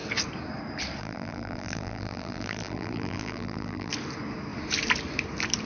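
Water sloshing and splashing as people wade waist-deep through shallow water, with scattered sharp clicks and a steady low rumble underneath.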